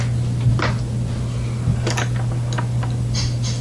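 Makeup items being handled: a handful of small clicks and taps, the sharpest right at the start, over a steady low hum.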